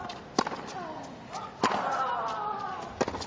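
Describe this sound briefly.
Tennis rally on a hard court.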